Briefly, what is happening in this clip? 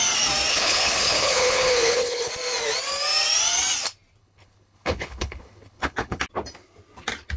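Cordless drill boring a hole down into a wooden block.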